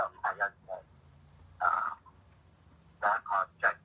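A person talking in short phrases separated by brief pauses.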